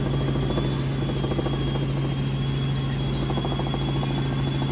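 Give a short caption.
Helicopter running steadily in flight: a constant low rotor and engine drone with a thin, steady high whine above it.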